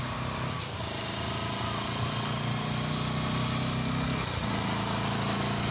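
Motorcycle engine running steadily at cruising speed, with road and wind noise, growing gradually louder.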